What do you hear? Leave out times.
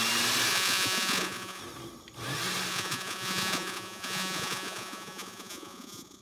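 Countertop blender motor run in pulses, puréeing a thick oil-and-herb marinade to get it liquid.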